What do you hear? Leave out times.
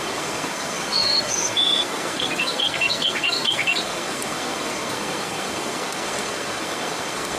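Water rushing steadily over a low dam.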